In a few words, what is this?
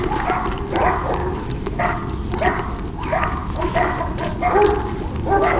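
dog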